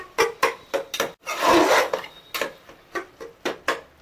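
A slotted spatula scraping and stirring thick masala against the inside of an aluminium pressure cooker, in short strokes about three a second, with one longer, louder scrape about one and a half seconds in.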